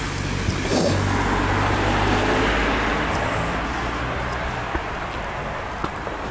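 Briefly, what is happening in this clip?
A car passing on a wet, slushy road.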